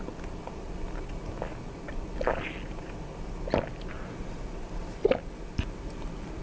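Wet sucking and slurping through a drinking straw pushed into a soft cream cake, with three louder slurps about a second or so apart over a steady low hiss.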